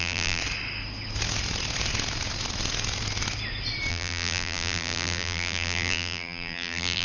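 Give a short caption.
Outdoor nature ambience: birds chirping now and then over a steady thin high whine.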